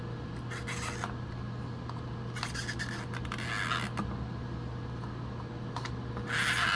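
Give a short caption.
Plastic Single-8 film cartridge handled and slid against the camera's film compartment: four short scraping, rustling noises spread through, over a steady low hum.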